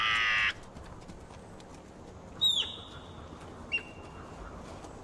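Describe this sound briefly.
Three short animal calls.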